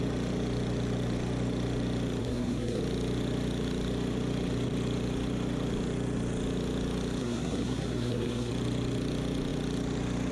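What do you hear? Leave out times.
Gasoline engine of a Craftsman snowblower running steadily under load as it clears deep fresh snow.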